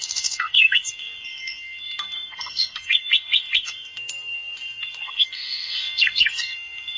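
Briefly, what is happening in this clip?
A soundscape of several steady, high ringing tones held throughout.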